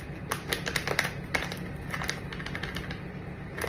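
A paper packet of ground cinnamon being tapped and shaken over a bowl: faint, irregular light taps, a dozen or so in the first couple of seconds and a few more near the end.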